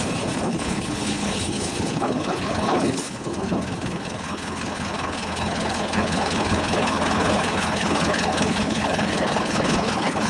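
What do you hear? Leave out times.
Volvo BM 642 wheel loader's diesel engine running.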